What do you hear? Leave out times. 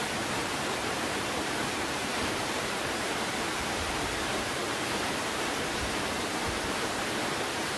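Steady rush of falling water, an even hiss that does not change, starting and stopping abruptly.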